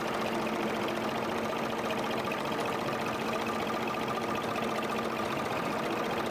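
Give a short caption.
Vintage farm tractor engines running steadily under load while pulling ploughs through stubble.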